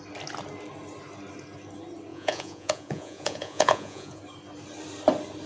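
Milk-and-egg mixture poured into a plastic bowl of flour, faint, over a low steady hum. After that come light clicks and taps from kitchen utensils, a handful a little past the middle and a few more near the end.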